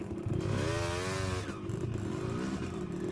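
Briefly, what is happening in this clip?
Dirt bike engines running at low speed over a rough trail, with the knocks and clatter of the bikes over ruts and brush.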